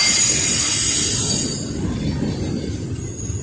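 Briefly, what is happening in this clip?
Double-stack intermodal freight train's container well cars rolling past.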